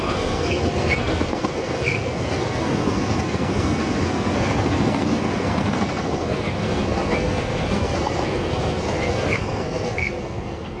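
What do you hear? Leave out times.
Container freight train passing through at speed: a long rake of container wagons with the wheels clattering rhythmically over the rail joints.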